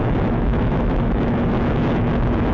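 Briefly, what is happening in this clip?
Air Tractor's engine and propeller running steadily in flight, heard from a camera on the wing: a loud, constant drone with a hum that shifts slightly in pitch as the throttle changes, mixed with rushing air.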